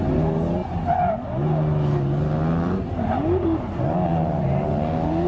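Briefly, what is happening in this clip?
Drift cars' engines revving up and down over and over as the cars slide, with tyres squealing.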